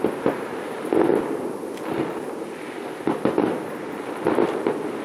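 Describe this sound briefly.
Fireworks display.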